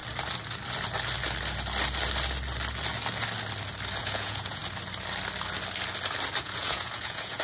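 Clear plastic bag crinkling and rustling as hands sort through the small plastic packets of diamond-painting drills inside it.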